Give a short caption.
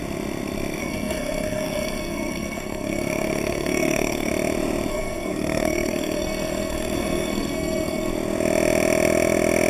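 Honda Dax moped's small single-cylinder four-stroke engine running under way, its note rising and falling with the throttle and dipping briefly several times as the rider shifts or eases off.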